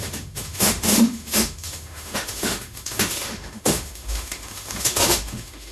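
Packaging being torn open and handled during an unboxing: a string of irregular crackles and rips.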